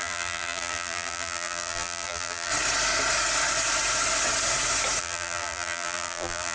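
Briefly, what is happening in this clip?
Chicken pieces and masala sizzling steadily in a stainless steel saucepan while being stirred with a spatula, with a few short knocks.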